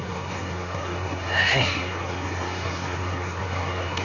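Steady low background rumble with one brief, sharper sound about one and a half seconds in.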